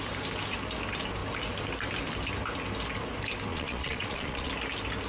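Mackerel deep-frying in hot oil: a steady sizzle with scattered crackles and pops.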